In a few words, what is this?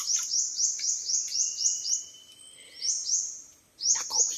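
animal chirping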